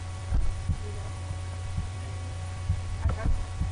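Steady low mains hum on the recording, with several dull low thumps. The loudest thump comes about half a second in, and a cluster of smaller ones follows near the end.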